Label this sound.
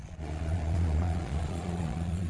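vehicle engine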